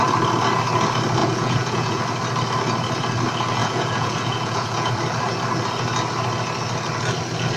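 Drill press motor running steadily as the spindle of a home-built three-axis CNC, a constant hum under a busier noise of the bit cutting into a wooden board while stepper motors feed the table.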